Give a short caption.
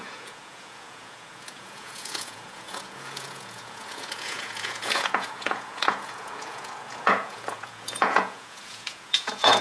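A knife cutting through a crisp, flaky baked shaibiyat pastry (layered dough around a walnut filling) on a wooden board. Soft crackling builds.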